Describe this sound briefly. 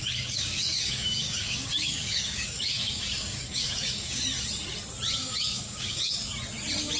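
Birds chirping in a dense, rapid, continuous chorus of short high-pitched notes.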